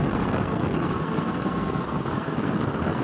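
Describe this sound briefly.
Triumph Tiger 800 three-cylinder motorcycle cruising at steady speed, with heavy wind rush buffeting the microphone over the engine.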